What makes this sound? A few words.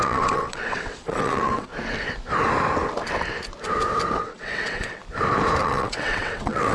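breathing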